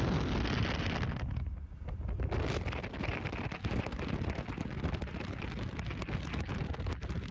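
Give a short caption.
Heavy wind buffeting the microphone aboard a fishing boat running at speed, with the low rumble of the Mercury outboard and the hull on the water underneath.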